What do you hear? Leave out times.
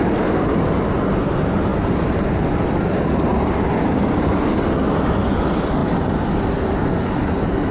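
Wind rushing over the microphone of a bicycle ride along a wet road.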